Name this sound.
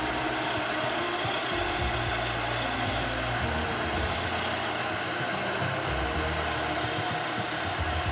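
disc sander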